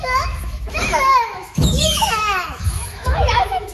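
Young children squealing and shouting excitedly as they play, with a couple of dull thumps underneath.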